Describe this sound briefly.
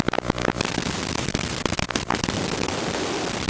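Nighthawk 170 racing quadcopter's motors, heard as a crackling, distorted buzz whose pitch shifts as the quad banks and changes throttle, picked up by the onboard FPV camera's microphone and sent over the analog video link.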